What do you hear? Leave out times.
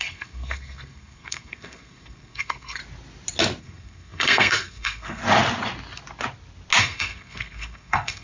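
Hard plastic parts clicking, rattling and clattering as a vacuum cleaner's cable-rewind reel is handled and pried apart.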